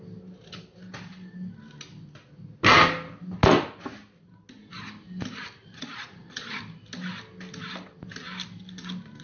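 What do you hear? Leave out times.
A carrot being peeled by hand with a vegetable peeler.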